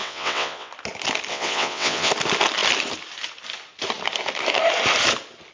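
Packaging crinkling and crackling as it is handled, with short breaks about one and four seconds in.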